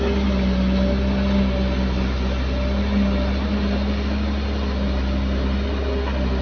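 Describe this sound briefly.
Kobelco SK200 hydraulic excavator's diesel engine running steadily under varying load while digging.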